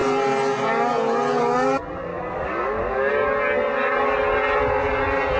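Snowmobile engine running at high revs with a steady whine, cut off abruptly about one and a half seconds in. Another snowmobile engine then revs up, its pitch rising over about a second, and holds steady at high revs.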